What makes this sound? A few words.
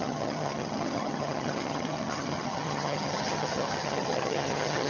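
water outflow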